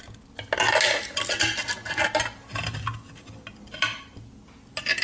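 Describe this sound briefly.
Can-opener blade of a Victorinox Swiss Army knife cutting through the rim of a tin can lid in short levering strokes: uneven bursts of metallic scraping and crunching, broken by sharp clicks.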